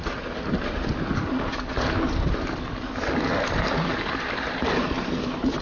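Mountain bike rolling quickly down a dirt and gravel trail: tyres on dirt, with frequent short knocks and rattles from the bike over bumps, and wind rushing on the microphone.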